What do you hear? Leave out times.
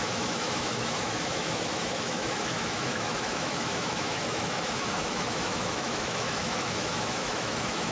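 Steady rushing of a small cascade and rocky forest stream, with a few faint brief clicks.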